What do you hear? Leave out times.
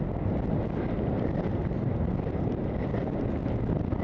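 Steady wind rush on the microphone of a head-mounted camera during a downhill ski run, mixed with the hiss of skis sliding over packed snow.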